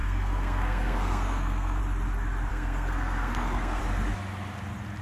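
Car engine running at low speed with a deep rumble and road noise, as the car rolls slowly. About three-quarters of the way through, the deepest part of the rumble drops away abruptly and the sound becomes lighter.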